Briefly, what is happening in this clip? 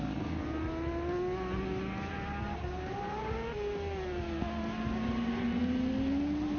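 Racing sport motorcycles at full speed on a circuit, engine notes rising and falling in pitch as they accelerate, shift gear and pass one after another.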